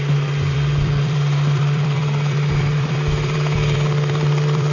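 Homemade single-seat helicopter hovering low, its engine and rotor running at a steady, unchanging pitch.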